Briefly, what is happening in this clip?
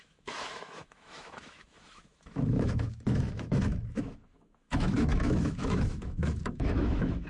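Irregular rustling, scuffing and dull thumps of a person moving about in snow and handling camp gear, with heavy low rumbling on the microphone.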